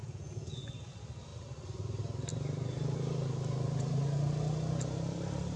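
A motor vehicle's engine running, growing louder about one and a half seconds in and easing slightly near the end, like a vehicle passing close by.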